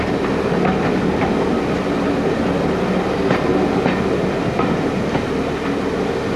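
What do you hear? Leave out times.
Steam-hauled passenger train running along the line, heard from a carriage window: a steady rumble of coach wheels on the rails with scattered clicks over the rail joints.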